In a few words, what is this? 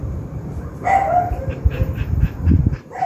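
dog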